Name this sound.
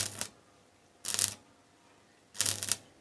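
arc welder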